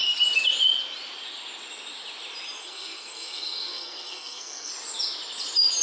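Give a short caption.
Small birds chirping in a busy chorus of short, high notes, louder in clusters, over a faint steady hiss.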